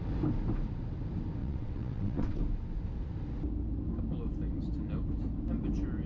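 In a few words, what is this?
train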